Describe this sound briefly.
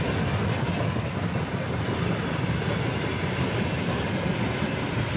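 Freight train rolling past close by, its wagon wheels clattering rapidly and steadily over the rail joints.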